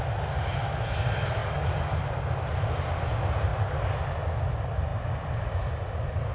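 Airbus A350's Rolls-Royce Trent XWB turbofans at high power on departure: a loud, steady jet rumble, its upper hiss dulling slightly in the second half.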